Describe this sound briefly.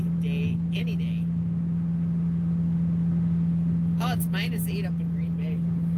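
Steady low drone of a car's cabin while driving, a constant hum of engine and road noise.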